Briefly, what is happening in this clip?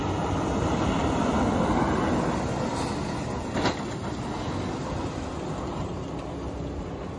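Heavy diesel snow plow trucks passing on a snow-covered road.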